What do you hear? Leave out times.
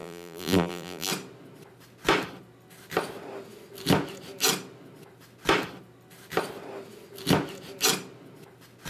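Knife chopping bell peppers on a cutting board.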